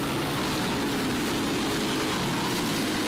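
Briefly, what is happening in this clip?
Racing go-karts with Briggs & Stratton Animal four-stroke single-cylinder engines running at speed around the track.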